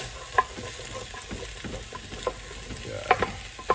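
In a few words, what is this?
pepper grinder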